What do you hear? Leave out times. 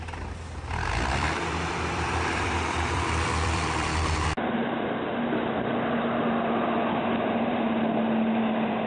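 IMT tractor's diesel engine labouring as it drags a loaded log trailer through deep mud, its revs rising and falling in repeated surges.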